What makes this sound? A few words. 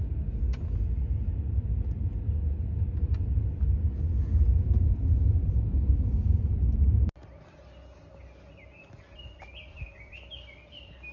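car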